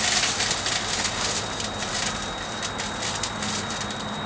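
Boiling Galden and leftover water in a vapor phase soldering tank sizzling and crackling with many small irregular pops, fading over the seconds. The popping is taken for vapour bubbles collapsing as they hit the colder water.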